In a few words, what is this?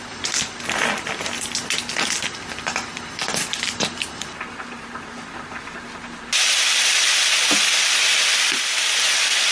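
sizzling meat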